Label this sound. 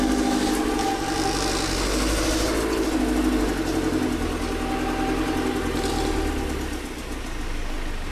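vehicle engine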